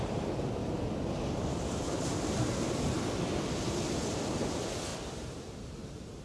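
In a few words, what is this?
ocean waves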